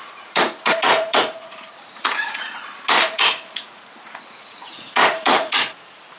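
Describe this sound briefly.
A small hammer cracking walnut shells on a wooden cutting board.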